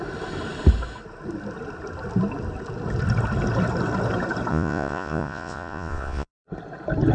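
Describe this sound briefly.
Scuba regulator breathing heard underwater: a short hiss on each inhale.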